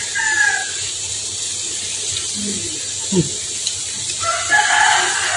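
A rooster crowing twice: one long crow that ends about a second in, and another that starts about four and a half seconds in.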